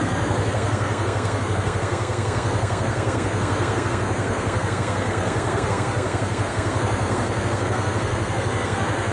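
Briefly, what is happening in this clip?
Muddy floodwater rushing steadily through a river ford: a constant, unbroken wash of water noise with a low rumble beneath it.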